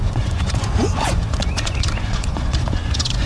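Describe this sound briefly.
Quick, irregular taps of a soccer ball being dribbled in tight touches, mixed with sneaker footsteps scuffing on asphalt, over a low steady rumble.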